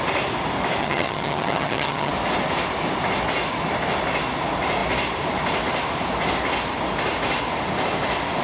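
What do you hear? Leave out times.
Electric-hauled freight train passing at speed on elevated slab track. The rumble builds as the locomotive approaches.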